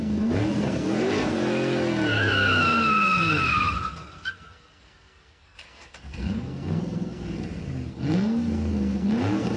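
Car engine revving up and down, with tires squealing in a falling tone partway through. After a short lull it revs again, then cuts off suddenly.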